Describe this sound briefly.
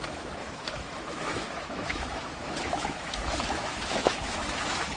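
Water splashing with many irregular clicks and knocks, and wind rumbling on the microphone.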